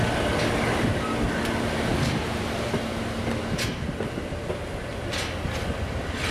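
Amtrak passenger train's stainless-steel Amfleet coaches rolling past close by: a steady rumble of wheels on rail, with sharp clicks now and then as the wheels cross rail joints.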